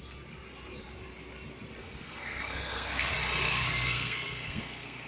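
A motor vehicle passing by on the road, swelling to its loudest about three to four seconds in and then fading, over a steady low rumble. A single sharp click sounds at the very start.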